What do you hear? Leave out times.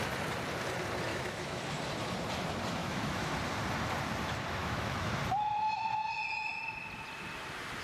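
Steam-hauled train.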